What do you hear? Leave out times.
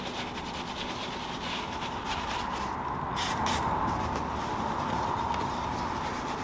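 Detailing brush scrubbing foam over the plastic interior door trim, a continuous scratchy rubbing made of many quick strokes.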